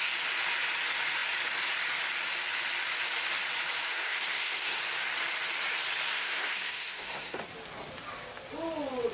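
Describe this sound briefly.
Pork steaks frying in oil in a pan, a steady sizzle.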